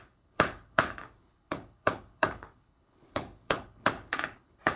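Blacksmith's hand hammer striking a dull-red steel bar on an anvil: a run of sharp, ringing blows, about two to three a second, with a brief pause a little past halfway. These are light smoothing blows at low heat, with no real forging.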